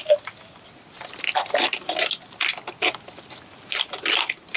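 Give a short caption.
Small plastic clicks and knocks from ignition coil connectors being unclipped and the coils pulled off a BMW M50B25 straight-six's cylinder head by hand. The clicking is irregular throughout.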